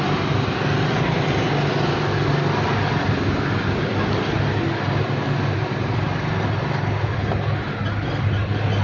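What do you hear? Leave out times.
City road traffic noise: the engines of passing cars and motorcycles with a steady low hum.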